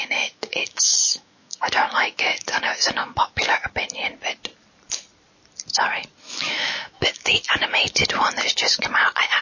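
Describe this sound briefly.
A woman whispering close into a small clip-on microphone, talking steadily with a few short pauses.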